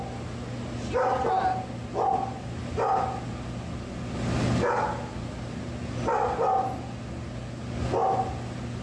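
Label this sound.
dog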